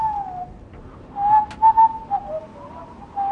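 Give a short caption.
A person whistling a wandering tune in short phrases, the notes sliding up and down with brief pauses between them.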